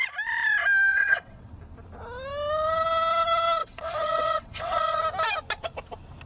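Game fowl roosters crowing and clucking: a short call at the start, then one long crow about one and a half seconds in that rises and then holds, followed by broken calls. A few wing flaps can be heard among them.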